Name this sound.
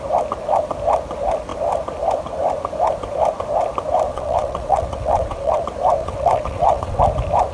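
jump rope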